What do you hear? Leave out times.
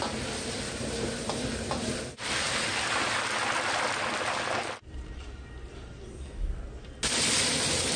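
Kitchen cooking noise.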